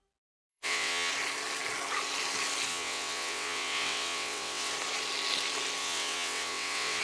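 Mutton pieces sizzling in oil in a pan as they are roasted and stirred: a steady frying hiss that starts about half a second in, after a brief silence.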